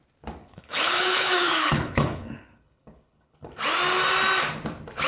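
Cordless drill with a small bit boring test holes in the wall: two short runs of about a second each, and a third starting near the end. The motor's pitch rises as each run starts and then holds steady. The test holes are checking for studs, and three of the four holes hit wood studs behind the wall.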